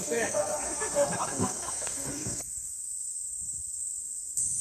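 Cicadas buzzing in a steady, high-pitched summer chorus, with voices over it in the first half. From about two and a half seconds in the chorus is heard alone, and it grows louder near the end.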